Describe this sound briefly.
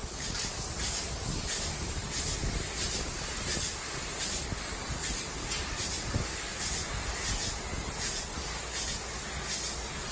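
Closed-cell spray foam gun spraying insulation onto a metal building's roof.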